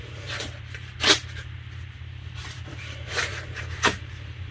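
A few short knocks and rustles of a small axe and its sheath being handled, the loudest about a second in.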